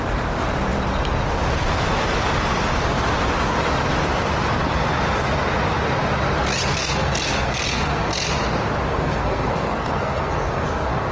Soundscapes > Urban
20250312 TheUpperPartJardinsMontbau Humans Natura Bird Nice
Bird, Humans, Jardins, Montbau, Nature, Nice, Part, The, Upper